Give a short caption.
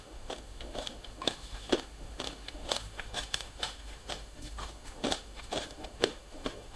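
Chewing a mouthful of sesame seeds mixed with passion fruit pulp.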